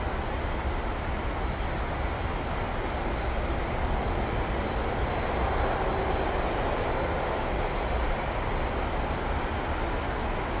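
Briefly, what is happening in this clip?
Jet noise from an Airbus A330-200F freighter's two Rolls-Royce Trent 700 turbofans at takeoff power.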